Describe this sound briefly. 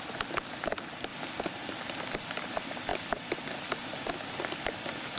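Muddy floodwater rushing through a flooded desert wash.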